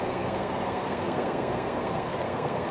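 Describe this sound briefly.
Steady engine rumble from vehicles and machinery around a ferry terminal. A faint low hum runs under a constant noisy drone.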